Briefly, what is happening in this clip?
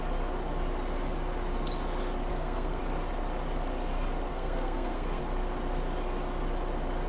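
Steady machine hum, with a few faint metallic clicks as a heavy threaded cylinder eye is spun by hand into a freshly single-point-threaded internal bore.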